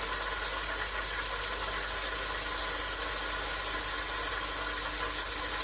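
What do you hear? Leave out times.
Bosch Classixx 6 front-loading washing machine tumbling a wet pillow: the drum turns with water sloshing over the steady sound of the machine running.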